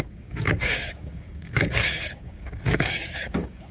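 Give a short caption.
Kitchen knife slicing red bell pepper and green chili pepper on a wooden cutting board, each stroke a crisp cut ending in a knock of the blade on the board.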